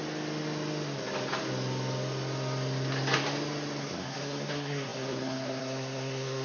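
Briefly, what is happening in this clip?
Hitachi Zaxis 200-5G excavator's diesel engine running steadily under load.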